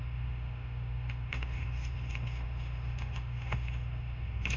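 Tarot cards being handled: a few light clicks, the sharpest about one and a half seconds in, over a steady low hum.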